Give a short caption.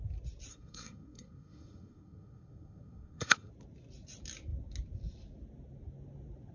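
Daisy Red Ryder spring-powered BB gun being fired repeatedly.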